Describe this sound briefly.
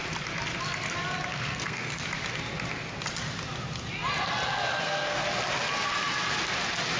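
Badminton rackets striking a shuttlecock in a rally.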